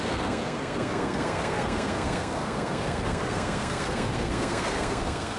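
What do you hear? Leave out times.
Rushing river water splashing around a kayak as it runs through whitewater.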